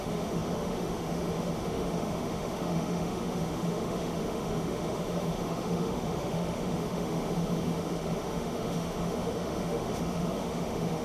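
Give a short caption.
Propane torch burning steadily into a small kiln: a constant hiss with a steady low hum.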